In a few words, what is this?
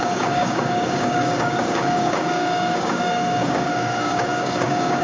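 hydraulic press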